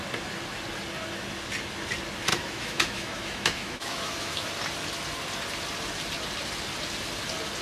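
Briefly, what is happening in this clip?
A cleaver chopping fish on a thick wooden chopping block.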